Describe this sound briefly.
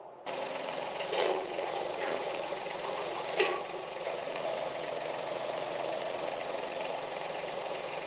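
A few metal clanks of a hook and chain on a steel truss.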